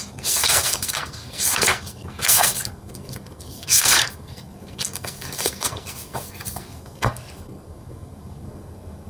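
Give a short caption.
Paper rustling as the pages of a spiral-bound notebook are opened and flipped: a run of short, crisp swishes.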